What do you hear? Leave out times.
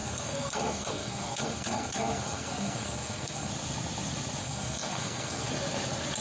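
Urad dal vadas deep-frying in a kadai of hot oil: a steady sizzle.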